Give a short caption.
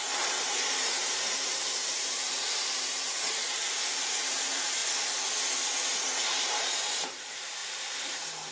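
CNC plasma cutter's torch cutting sheet steel: a loud steady hiss of the plasma arc and its compressed air.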